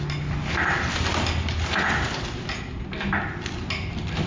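Hydraulic engine hoist being pumped by hand to lift an engine, the pump handle clanking once with each stroke, about once every second or so, over a low steady hum.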